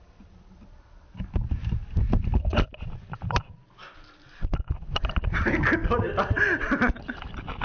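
Low bumps and clicks of the camera being handled close to the microphone, then a man's voice and laughter right at the microphone in the second half.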